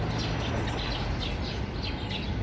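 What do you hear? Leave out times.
Wild birds chirping in a dense, continuous run of short calls, among them a drongo and a sparrow, over a steady low rumble.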